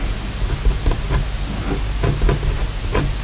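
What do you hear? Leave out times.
Steel G-pen dip nib scratching across drawing paper in many short, quick strokes while inking. A faint steady low hum lies underneath.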